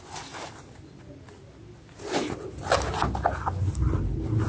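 A New Balance Fresh Foam Arishi v3 running shoe being handled and flexed in the hands. It is faint at first, then from about two seconds in there is rustling with a few sharp clicks.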